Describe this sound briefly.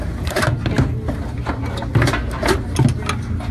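Irregular clicks and knocks of hard-drive carriers and the sheet-metal drive cage of a desktop computer being handled as the drives are worked loose, over a low steady hum.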